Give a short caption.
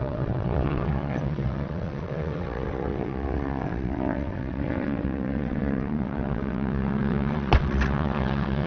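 Radial-engine propeller warplanes droning steadily as they fly through the display.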